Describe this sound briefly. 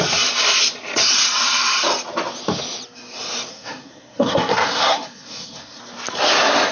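Small wooden box being handled on a wooden router table: a few sharp knocks as it is set down, and several short scraping, rubbing sounds as it is slid across the top, over a faint steady low hum.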